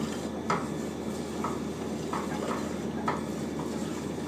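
Wooden spoon stirring flour into hot oil in a stainless steel pot, the start of a roux: short scrapes and knocks against the pot about once a second over a steady hiss.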